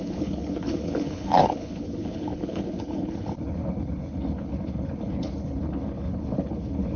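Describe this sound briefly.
Wood fire in a rocket heater burning hard, a steady low rushing of the draft through the feed tube and burn tunnel with small crackles.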